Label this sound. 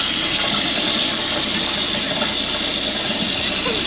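running water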